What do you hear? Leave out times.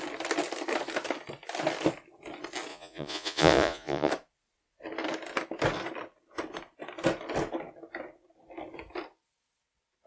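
Thin clear plastic blister trays handled and flexed, crinkling and crackling with many sharp clicks as accessories are pulled out.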